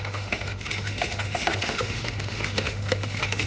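Wire whisk beating batter in a ceramic bowl: rapid, irregular clicks and scrapes as the wires hit and drag against the bowl's side.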